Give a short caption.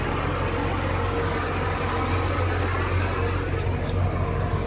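Steady low rumble and wind noise on the deck of a ship under way, with men's voices talking and calling out over it.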